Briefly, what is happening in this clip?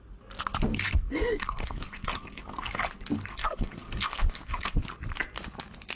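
Close-miked crunching bites and chewing.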